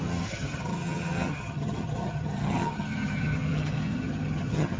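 Classic trials motorcycle engine revving up and down as the rider works the throttle at low speed, its note rising and falling several times.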